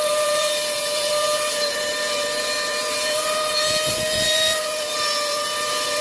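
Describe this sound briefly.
CNC router spindle running at a steady high whine while its bit cuts into an MDF board, with a constant hiss of cutting.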